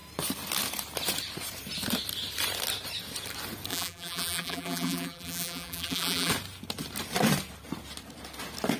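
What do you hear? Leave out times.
Corrugated cardboard and plastic wrap being torn and crumpled by hand: irregular crackles, rustles and sharp snaps.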